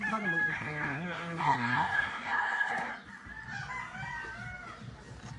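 A rooster crowing: one long, loud call that falls in pitch at its end about two and a half seconds in, followed by fainter, shorter calls.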